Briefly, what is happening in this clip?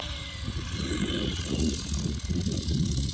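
SAB Goblin Black Thunder 700 electric RC helicopter in flight, its rotor and motor tones holding steady with sweeping rises and falls as it moves about.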